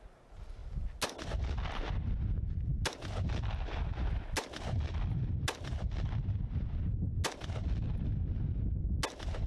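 AR-15 rifle fired seven times in semi-automatic single shots, spaced unevenly about one to two seconds apart, each sharp crack trailed by a short echo. A steady low rumble fills the gaps between shots.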